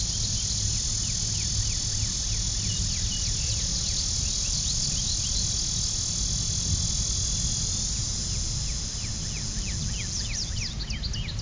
Grass Lake Sanctuary - Nature Trail
Sitting on this nature trail, listening to the sounds of birds and bugs come and go.